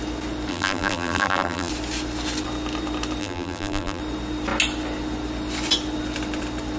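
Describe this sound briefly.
A utensil cuts into and scrapes a meatloaf in a disposable aluminium foil pan, and a slice is served onto a paper plate. Scattered sharp clinks and scrapes.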